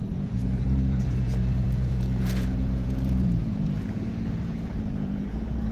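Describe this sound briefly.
A nearby engine running with a steady low hum.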